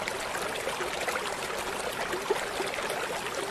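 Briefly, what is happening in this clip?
River water rushing and trickling around a boat's hull: a steady, crackling wash with no speech.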